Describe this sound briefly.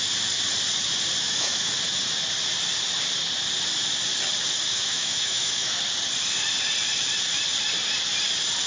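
Steady, high-pitched chorus of insects droning in the surrounding forest.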